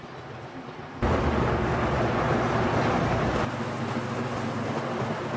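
Steady rushing rumble of factory machinery. It cuts in abruptly much louder about a second in and drops back somewhat about three and a half seconds in.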